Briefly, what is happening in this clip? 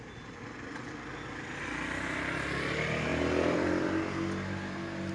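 A car passing along the street.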